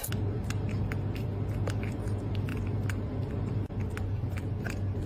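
Steady low road rumble inside a moving car, with faint scattered clicks over it.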